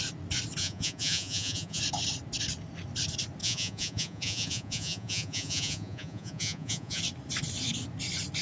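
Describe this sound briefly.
Dry-erase marker writing on a whiteboard: a long run of short, faint scratchy strokes, with small gaps between letters and words.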